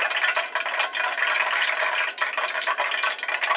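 Hot cooking oil crackling and sizzling in a frying pan, a steady dense spatter of fine pops.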